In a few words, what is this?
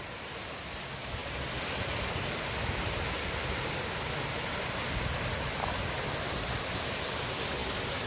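waterfall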